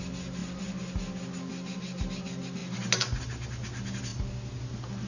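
Abrasive scuff pad rubbed quickly back and forth on the painted metal frame of a Dillon XL650 reloading press: a faint, rapid scratching that breaks the gloss coat so the light kit's adhesive will bond. The scratching stops about four seconds in.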